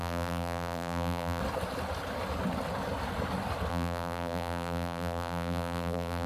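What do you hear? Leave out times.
Stream water rushing and splashing over rocks, a steady noise.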